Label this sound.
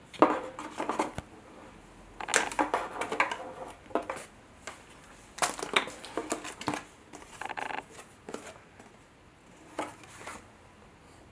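paper rustling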